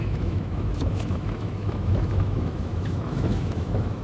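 Car driving over a rough, unpaved track: a steady low rumble of engine and tyres, with a few short knocks and rattles scattered through it.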